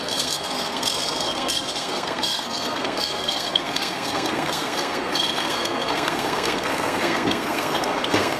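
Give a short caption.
ALB-610C single-side labeling machine running, with glass bottles clinking against each other and the guide rails as the conveyor carries them through in a steady clatter.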